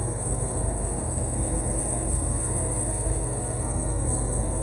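Steady hiss of compressed air through a gravity-feed paint spray gun applying epoxy sealer, over a low steady rumble of air moving in a paint booth.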